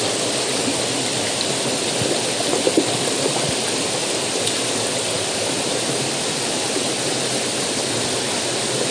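Shallow mountain stream running over rocks, a steady rush of water, with a couple of brief knocks about three seconds in as stones are handled in the water.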